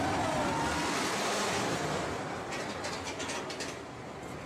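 Roller coaster train running along its track: a loud rumble with a faint wheel squeal that fades after about two seconds, then a quick run of clacks.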